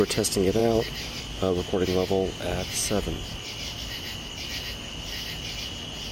Soundscapes > Urban
AMBSubn-Summer Hot Summer Night in Backyard, cicadas, crickets, midnight QCF Cincinnati Ohio Sony D100
Hot Summer Evening in neighborhood park, Cincinnati, OH.
ambience, field-recording, park